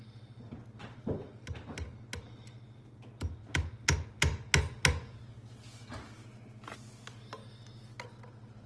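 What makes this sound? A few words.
hammer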